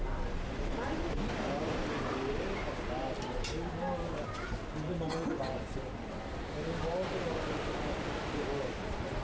Camogli Genua, Italien - Flanieren und Leben geniessen
Spaziergang entlang der Küste, vorbei an Baren mit Musik und Menschengruppen im Gespräch. Der Duft von Meer und feinen Speisen in der Luft.
Camogli Genoa, Italy